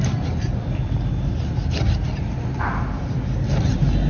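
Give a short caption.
Chef's knife slicing raw sea snail meat.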